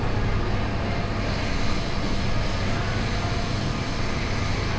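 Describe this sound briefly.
Loud, steady background noise with a constant low hum running under it.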